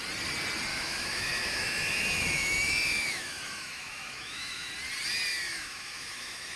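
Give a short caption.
Darwin FPV CineAPE 25 cinewhoop's brushless motors and 63 mm ducted propellers whining. The pitch rises and falls again and again with throttle.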